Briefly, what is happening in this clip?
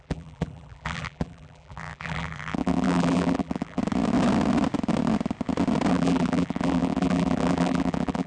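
Firework batteries firing a finale.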